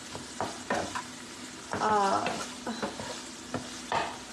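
A few light clicks and knocks of objects being handled as someone reaches and rummages beside her, the loudest knock about four seconds in. A short wavering pitched sound comes about two seconds in, over a faint steady hum.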